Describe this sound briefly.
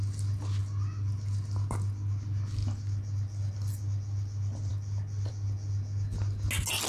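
Metal fork clinking and scraping against a stainless steel bowl of fried noodles, in groups of sharp clinks, over a steady low hum.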